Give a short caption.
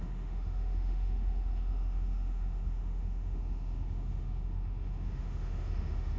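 Audi Cabriolet engine idling, heard from inside the cabin as a steady low rumble.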